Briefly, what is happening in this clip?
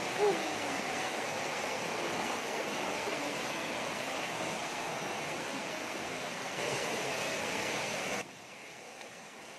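Shallow stream rushing steadily over rocks and small rapids.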